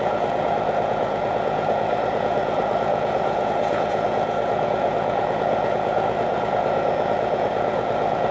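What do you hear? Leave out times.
A fishing boat's engine running steadily: an even, unchanging drone, with a few faint ticks.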